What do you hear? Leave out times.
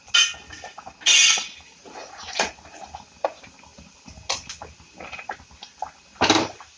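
Metal spoon stirring thick rice-and-dal khichdi in an aluminium pressure cooker, knocking and scraping against the pot several times.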